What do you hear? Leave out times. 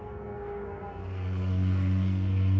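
An engine running, a drone made of several tones that slowly fall in pitch.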